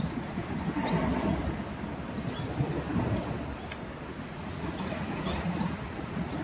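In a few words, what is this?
mouse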